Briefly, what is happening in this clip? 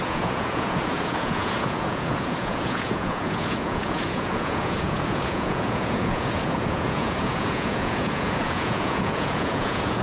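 Sea surf breaking and washing in over the shallows, a steady rushing wash, with wind rushing over the microphone.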